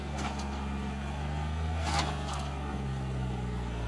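John Deere tractor's diesel engine running steadily under load while the tractor is stuck in mud, its pitch wavering slightly, with a few faint clicks or scrapes.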